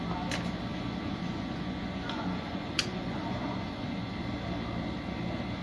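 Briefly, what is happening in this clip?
Steady hum of a room air conditioner, with two short sharp clicks as a camera is handled.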